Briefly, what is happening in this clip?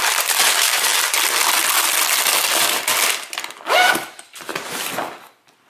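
Plastic snack wrappers (instant noodle packets and protein bars) crinkling as they are pushed into a backpack pocket.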